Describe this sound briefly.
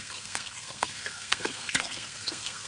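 Water from a garden hose spray nozzle running steadily into a plastic paddling pool, with a dog splashing about in the shallow water, giving many short splashes over the hiss of the stream.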